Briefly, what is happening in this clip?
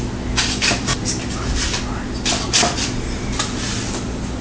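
Paper cupcake liners crinkling and rustling as they are peeled apart from a stack and set into a metal muffin tin, with light clatters from the tin.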